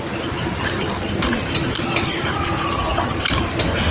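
Close-up chewing of a mouthful of rice eaten by hand, with a few sharp wet mouth clicks; the two loudest come about two and three and a half seconds in.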